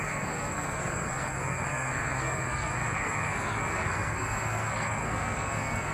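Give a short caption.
Steady outdoor background noise with a low, even hum and no distinct events.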